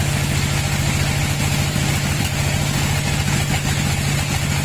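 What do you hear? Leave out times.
Band sawmill running with its blade cutting through a large log.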